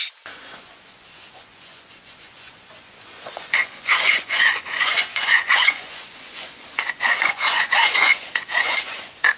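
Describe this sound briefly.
Milling machine cutting aluminium angle with an end mill.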